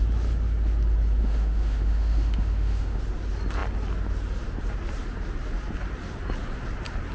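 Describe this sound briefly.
Road traffic along a downtown street: cars passing with tyre and engine noise, over a low wind rumble on the microphone.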